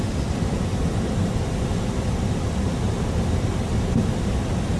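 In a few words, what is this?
ambience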